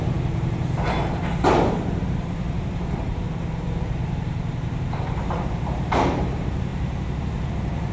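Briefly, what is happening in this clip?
Heavy diesel engine running steadily at idle.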